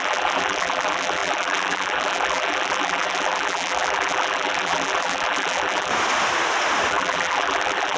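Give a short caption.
Steady rain falling, an even hiss without let-up.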